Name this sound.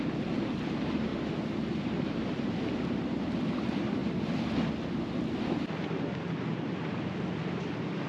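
boat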